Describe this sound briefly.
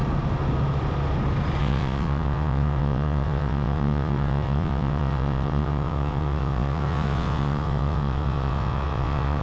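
Motorcycle engine running at a steady cruising speed, an even drone that holds one pitch, over road and wind noise.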